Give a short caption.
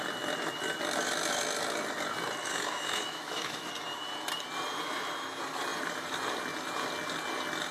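Electric mixer running steadily, creaming butter and sugar until fluffy, with a thin high whine over the motor noise.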